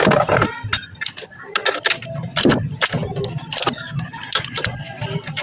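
Irregular metallic clicks, taps and knocks of a screwdriver working a coolant hose clamp among engine-bay parts. The loudest knock comes just after the start, with another strong one near the middle.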